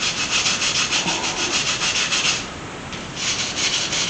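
Hand wire brush scrubbing caked dirt and old grease off a cast-iron engine block, in quick, even back-and-forth scratching strokes. The strokes pause briefly past the middle, then start again.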